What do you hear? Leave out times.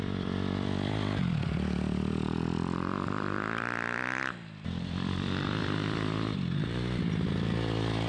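Freshly rebuilt pit bike's small four-stroke single-cylinder engine being ridden and run in on its new piston, head and timing chain, revving up and down.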